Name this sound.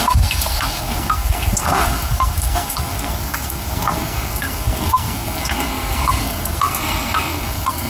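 water drip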